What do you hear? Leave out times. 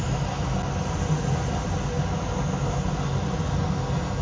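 Steady blowing and fan whir from a bench hot-air rework station and a fume extractor running while a chip is desoldered.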